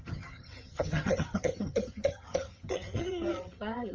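A woman laughing in a run of about six short bursts, roughly three a second, followed by a held vocal sound.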